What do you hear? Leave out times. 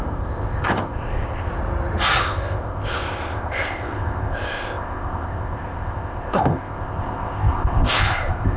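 Crows cawing in a series of short, separate calls over a low rumble.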